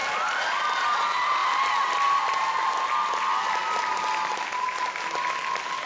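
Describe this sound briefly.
Audience applauding steadily throughout, with a long, high-pitched sustained tone that wavers slightly held over the clapping.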